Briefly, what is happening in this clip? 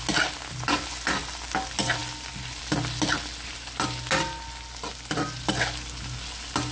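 Cherry tomatoes, onions, garlic and ginger frying in oil in a honeycomb-textured stainless-steel wok.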